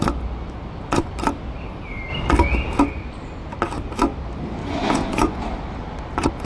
Sound effects > Objects / House appliances
250607 Albi - Street light crossing button
Subject : A button on street lights to activate the pedestrian crossing Date YMD : 2025 06 07. 05h43ish Location : Albi 81000 Taarn Occitanie France. Hardware : Tascam FR-AV2, Rode NT5 with WS8 windshield. Had a pouch with the recorder, cables up my sleeve and mic in hand. Weather : Grey sky. Little to no wind, comfy temperature. Processing : Trimmed in Audacity. Other edits like filter, denoise etc… In the sound’s metadata. Notes : An early morning sound exploration trip. I heard a traffic light button a few days earlier and wanted to record it in a calmer environment.
Mono, FR-AV2, Tascam, Outdoor, Occitanie, hand-held, Single-mic-mono, morning, 2025, Albi, click, Early, traffic-light, Wind-cover, France, Rode, City, WS8, 81000, Tarn, NT5, press, button, Early-morning, handheld